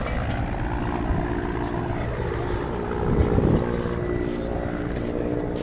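A steady engine drone holding one pitch, with a short low thump about three and a half seconds in and a few faint clicks.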